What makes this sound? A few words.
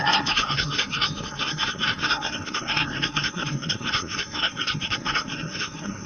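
paintbrush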